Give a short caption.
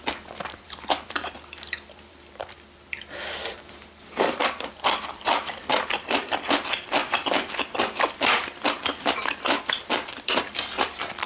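Close-miked mouth sounds of someone eating spicy stir-fried octopus with thick glass noodles and rice: rapid, wet clicking and crunching of biting and chewing.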